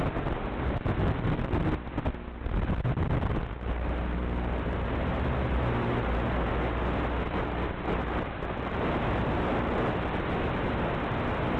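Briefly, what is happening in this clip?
Loud, steady rushing noise on the analog FPV video recording from the UMX F-27 micro wing in flight.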